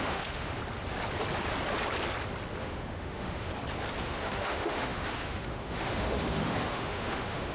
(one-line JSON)
{"title": "Dam Heights Rd, Prairie Du Sac, WI, USA - Shore of the Wisconsin River near the Prairie du Sac Dam", "date": "2019-03-28 15:57:00", "description": "Recorded at the public boat launch near the Prairie du Sac Dam. Sunny day, lots of boats fishing. Handheld recording with a Tascam DR-40 Linear PCM Recorder.", "latitude": "43.31", "longitude": "-89.73", "altitude": "222", "timezone": "America/Chicago"}